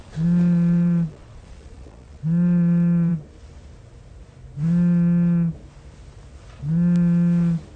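iPhone in a rugged case vibrating on a stone-tile tabletop for an incoming call: four steady buzzes, each just under a second long, about two seconds apart.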